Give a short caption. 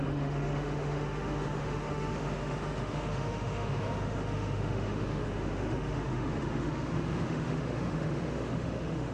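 Diesel vehicle engines.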